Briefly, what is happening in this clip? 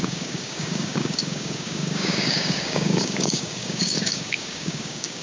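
Domestic cat purring faintly right at the microphone.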